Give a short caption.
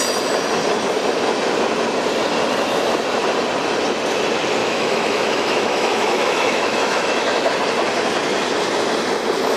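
Empty covered hopper cars of a long freight train rolling past at speed: a steady noise of steel wheels on the rails that keeps on without a break.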